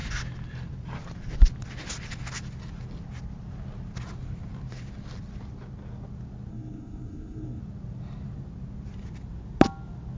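Steady low hum, with a dull bump about one and a half seconds in and a sharp metallic clink with a brief ring near the end.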